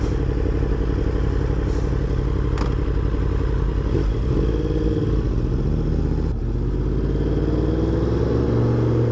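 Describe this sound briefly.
Yamaha YZF-R1M's crossplane inline-four with an Akrapovic full exhaust system, heard from the rider's seat while riding.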